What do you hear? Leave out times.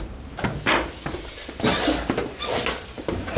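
Scattered handling noises in a small room: a few sharp knocks.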